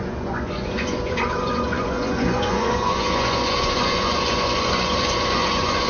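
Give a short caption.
BioBidet Bliss BB-2000 electric bidet seat running its feminine wash: a steady hum of the water pump and nozzle with spraying water.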